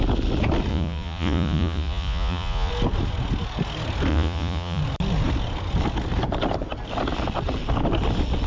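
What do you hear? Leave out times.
Steady wind buffeting and rumble from riding over rough ground, picked up by a camera mounted on the seat post of a cyclocross bike being raced.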